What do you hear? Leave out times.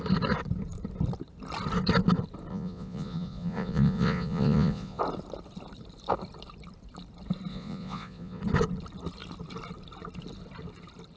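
Muffled underwater water noise picked up through a GoPro's waterproof housing while snorkeling: uneven swishing and sloshing surges.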